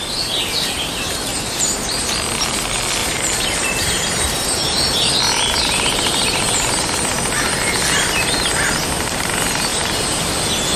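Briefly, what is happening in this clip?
Forest ambience.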